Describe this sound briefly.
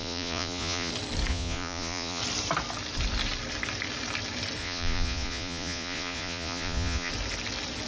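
Butter and a porterhouse steak sizzling in a frying pan, a steady spattering fry.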